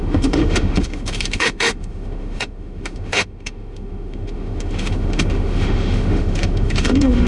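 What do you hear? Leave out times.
Packing tape pulled off a handheld tape-gun dispenser and torn.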